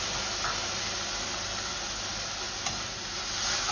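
Onion, ginger, garlic, chilli and just-added frozen peas sizzling in oil and ghee in a wok, stirred with a wooden spatula. A single light knock a little before three seconds in.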